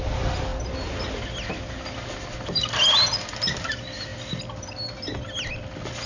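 Shopping cart rolling across a store floor, its swivel casters giving small squeaks and rattles that are busiest about two and a half seconds in, over a faint steady hum.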